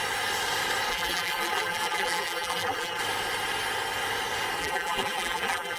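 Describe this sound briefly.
A machine running steadily.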